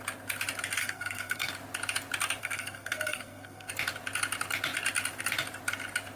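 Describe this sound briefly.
Typing on a 65% mechanical keyboard in a four-layer acrylic case.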